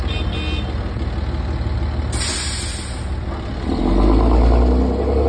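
Heavy diesel engines of an excavator and a loaded Volvo BM articulated dump truck running with a steady low drone. About two and a half seconds in there is a short burst of air hiss, and about a second later the engine note grows louder and climbs as the truck pulls away.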